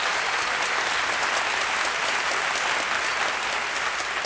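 Audience applauding: dense, steady clapping from a large hall crowd.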